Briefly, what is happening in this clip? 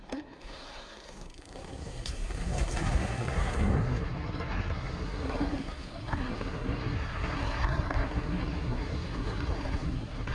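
Mountain bike ridden down a rocky dirt and gravel trail: wind buffeting the camera's microphone with a deep rumble, and the bike clattering and rattling over stones.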